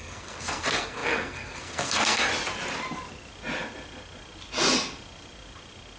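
A man's stifled laughter: five short breathy bursts with no voice in them, the longest and loudest about one and a half seconds in.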